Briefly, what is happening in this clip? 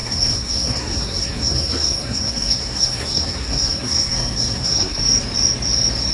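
A cricket chirping steadily in a fast, even pulse of high-pitched chirps, over a faint low hum.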